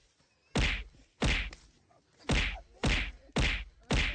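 Six loud whacks of kicks and blows landing in a scuffle, coming in an uneven run about half a second to a second apart.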